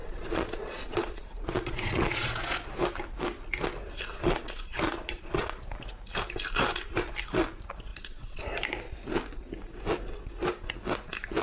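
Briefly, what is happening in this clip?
Purple shaved ice coated in milk powder, bitten and chewed in big mouthfuls: dense, continuous crunching and crackling with no pauses.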